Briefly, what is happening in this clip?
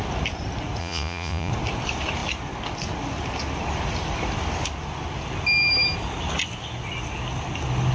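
Strong wind buffeting the microphone on a beach: a rough, continuous rumble and rush that swells and eases in gusts.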